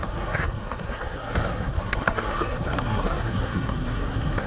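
Talaria Sting R MX4 electric dirt bike being ridden on a dirt trail: steady wind rumble on the microphone, with rattling from the bike and scattered sharp ticks.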